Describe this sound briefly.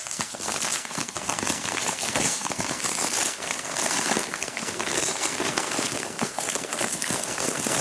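A padded paper mailer being opened and its paper-wrapped contents handled.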